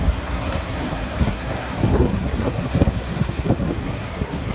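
Garbage truck engine running at the kerb in a steady low rumble, with a few knocks and a short hiss about three seconds in.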